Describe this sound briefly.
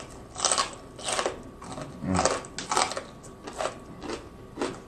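Close-miked chewing of crunchy fried chicken.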